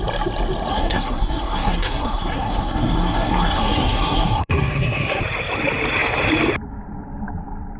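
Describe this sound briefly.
Underwater ambience picked up through a dive camera's housing.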